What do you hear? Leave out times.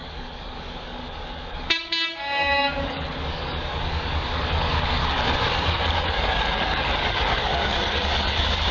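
High Speed Train (Class 43 power cars with Mk3 coaches) passing through a station at speed.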